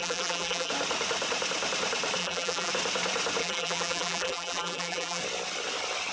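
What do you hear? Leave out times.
Metal lathe running with a parting tool cutting into a spinning brass cylinder: a steady motor hum under the hiss of the cut.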